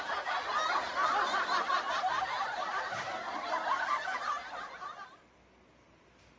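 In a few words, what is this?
laughter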